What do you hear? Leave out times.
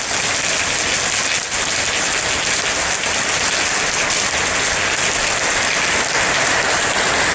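Steady rain falling on wet paved ground and puddles, with a few sharper drip ticks.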